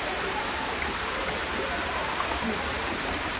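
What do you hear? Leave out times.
Steady rush of moving water in a koi pond, unbroken throughout, with faint voices underneath.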